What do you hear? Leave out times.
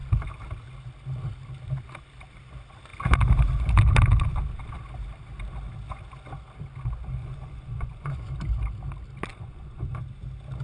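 River water splashing and rushing around a Jackson Coosa sit-on-top kayak as it runs through a rocky riffle.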